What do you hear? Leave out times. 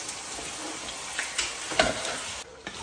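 Chopped peppers and carrots sizzling in a saucepan.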